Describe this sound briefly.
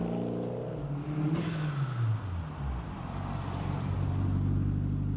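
Several cars' engines revving as they accelerate away on a street, each rev rising and falling in pitch through the gears.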